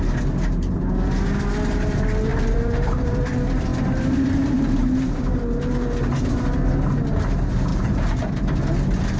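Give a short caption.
Mitsubishi Mirage Cyborg RS rally car's MIVEC four-cylinder engine at stage pace on gravel, heard from inside the cabin, revs rising and falling as the driver works the throttle. Gravel crunches under the tyres and stones rattle against the underbody throughout.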